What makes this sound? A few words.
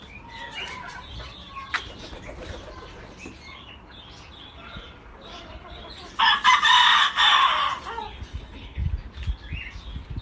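rooster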